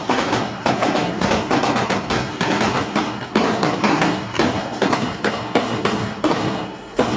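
A traca, a long string of firecrackers set off in sequence, crackling as a rapid, continuous run of sharp bangs, several a second.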